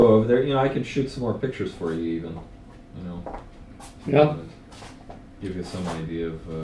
neoscenes: Rod, Magnús, and I